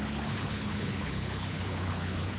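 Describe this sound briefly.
Tow-behind wood chipper's engine running loud and steady at working speed, with the whir of its cutter drum.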